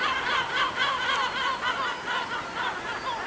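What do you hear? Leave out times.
Gulls calling.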